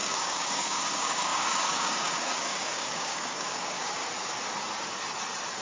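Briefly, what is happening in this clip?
Marx tinplate toy diesel trains running on three-rail tinplate track.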